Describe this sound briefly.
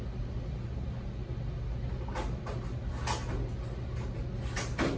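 Scattered clicks and knocks of tools and metal parts being handled on a workbench.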